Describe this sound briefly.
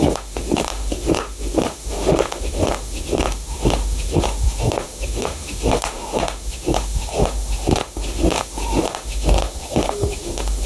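Uncooked white rice being chewed close to the microphone.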